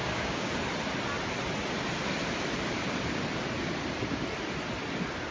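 Pacific Ocean surf breaking and washing on a sandy beach as a steady rush of noise, with wind buffeting the microphone.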